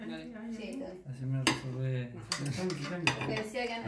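A metal fork clinking and scraping on a glass dinner plate, with a few sharp clinks.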